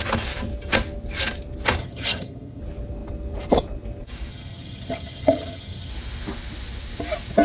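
A spatula scraping and clicking against a cast-iron griddle as it lifts a pancake off, then a sharper knock with a short ring as it is set down on a plate. Later a few more clinks and knocks of utensils on the griddle.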